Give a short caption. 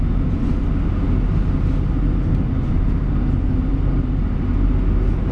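Motorboat engine running steadily under way, heard inside the wheelhouse, mixed with the rush of storm waves and spray against the hull and windscreen, with a few faint splashes of spray hitting the glass.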